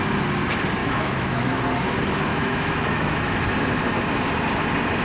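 Steady drone of a fishing boat's engine working against tow cables, with water churning at its stern.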